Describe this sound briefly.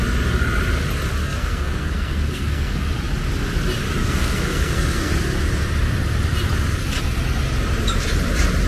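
Street traffic.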